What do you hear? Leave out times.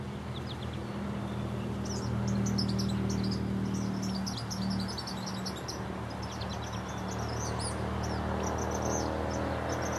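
Outdoor ambience of small birds chirping and trilling.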